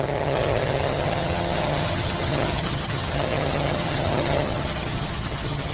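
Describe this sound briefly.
Motorcycle engine running hard on the road.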